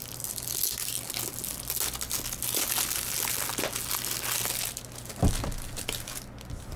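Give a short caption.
Crinkling and tearing of a foil trading-card pack wrapper.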